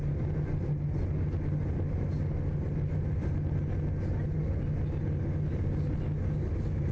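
Steady cabin noise inside a Class 221 Super Voyager diesel-electric train running at speed: a constant low drone from its underfloor diesel engines under a wheel-and-rail rumble.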